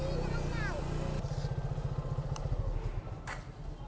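Motorcycle engine running at low revs as the bike rolls slowly to a stop, going quieter about three seconds in.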